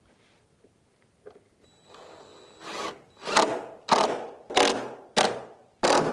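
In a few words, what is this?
cordless drill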